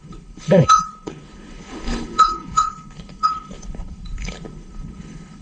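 Small livestock neck bells ringing in scattered single strikes, about six times, with one short bleat that falls in pitch about a second in.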